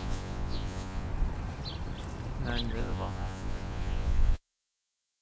East Village, Calgary, AB, Canada - magpie
This is my Village
Tomas Jonsson
3 April, 16:40